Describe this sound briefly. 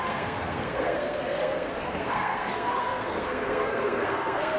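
A basketball dribbled on a hardwood gym floor, a few sharp bounces over steady crowd chatter that echoes in the gymnasium.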